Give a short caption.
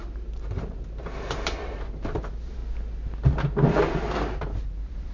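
A cardboard case of plastic tennis ball cans being handled and shifted under a sink: a few separate scrapes and knocks, with a longer scrape late on.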